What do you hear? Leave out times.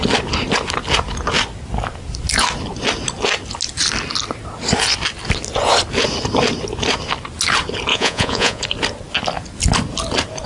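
Close-miked biting and chewing of raw tomato slices topped with whipped cream: a steady, irregular run of crisp, wet crunches and mouth sounds.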